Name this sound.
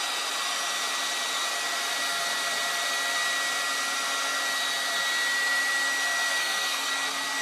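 hair dryer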